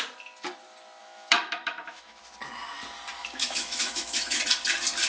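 Antifreeze poured from a jug into a toilet bowl, splashing into the water, to fill the toilet's trap against freezing. The pouring starts about two and a half seconds in and grows louder; before it come a few knocks and one sharp knock about one and a half seconds in.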